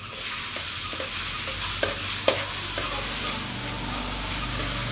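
Minced garlic sizzling in hot oil in a wok, stirred with a metal spatula. The sizzle picks up about half a second in and holds steady, with a few light taps and scrapes of the spatula on the wok.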